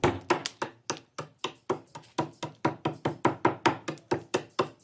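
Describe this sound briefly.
A flat metal hand scraper is dragged along the rotten, crumbly edge of a wooden slab, rasping off decayed wood.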